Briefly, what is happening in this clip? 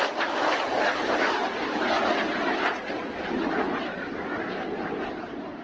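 Kawasaki T-4 jet trainer's twin turbofan engines at takeoff power as it lifts off from a touch-and-go and climbs away.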